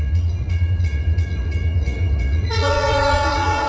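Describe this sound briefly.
SWP diesel freight locomotives approaching and passing with the air horn sounding the grade-crossing pattern: two long blasts, a short one, and a long one. The diesel engines' low rumble runs underneath.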